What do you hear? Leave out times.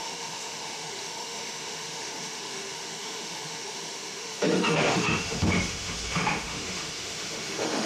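Kitchen tap running steadily into a stainless steel sink while dishes are washed.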